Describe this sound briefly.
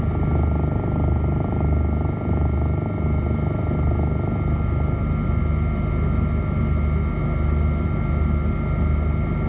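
Helicopter running steadily in cruise flight, heard from on board: a loud, fast low rotor beat under a steady high turbine whine.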